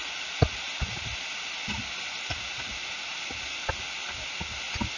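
Computer keyboard being typed on: scattered soft, irregular key taps over a faint steady hiss.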